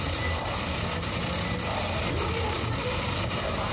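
Two SG90 plastic-geared micro servo motors whirring as they sweep small wiper blades back and forth, with a faint tick a little under twice a second as the sweeps turn.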